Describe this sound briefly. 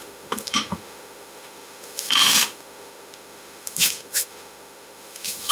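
Irregular series of crisp crunches and clicks from kitchen work.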